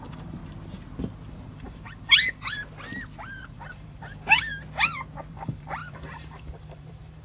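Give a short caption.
Young husky puppies whimpering and yipping in short, high-pitched cries that come in clusters.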